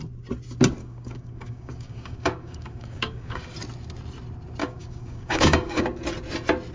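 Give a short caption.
Hands working on the wiring in an air handler's electrical compartment: scattered clicks, taps and knocks of metal and plastic parts.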